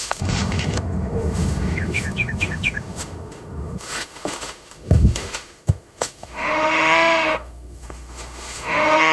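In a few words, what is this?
falling fruit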